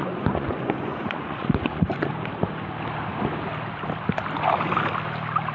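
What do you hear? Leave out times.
Small waves of shallow sea water lapping and sloshing close around a camera held at the surface.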